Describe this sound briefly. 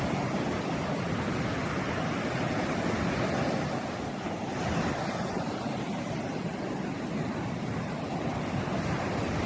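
Ocean surf breaking and washing up a sandy beach: a continuous rush of water and foam.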